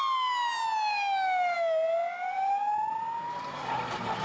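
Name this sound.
siren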